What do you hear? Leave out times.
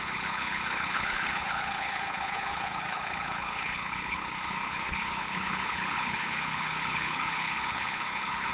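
Go-kart engine running hard on track: its note dips for a moment and climbs back several times as the kart brakes for corners and accelerates again.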